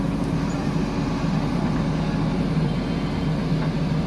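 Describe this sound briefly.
JCB 3DX backhoe loader's diesel engine running steadily as the machine lifts and carries a log.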